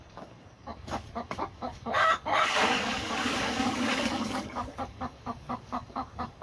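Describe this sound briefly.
Chickens clucking.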